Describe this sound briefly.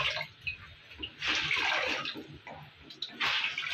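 A wet cloth being rinsed and wrung out in a plastic bucket of water.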